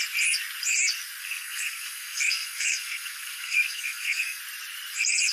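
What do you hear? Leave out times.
A flock of red-crested pochards giving short, rasping calls, many in quick irregular succession and some overlapping.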